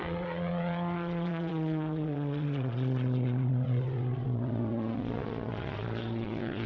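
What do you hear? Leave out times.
Engine and propeller of a single-engine aerobatic stunt plane running loud and steady in flight.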